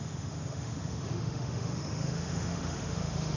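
Steady low rumble with a faint hiss above it, like traffic or a running engine.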